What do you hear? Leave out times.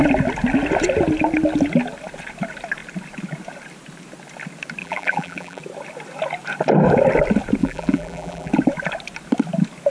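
Water sloshing and gurgling around a GoPro carried by a swimmer, in irregular surges of splashing and bubbling.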